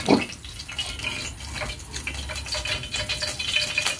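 Oil heating in a steel pot on a portable gas stove, sizzling with fine crackles that grow denser over the seconds. A brief louder knock or scrape comes right at the start.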